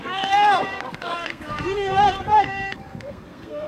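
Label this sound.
children shouting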